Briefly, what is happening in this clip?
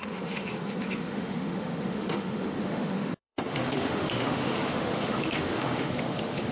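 Pour-over coffee brewing at a camp table: liquid pouring and trickling through paper drip filters into metal cups, over a steady hiss, with a few light clicks.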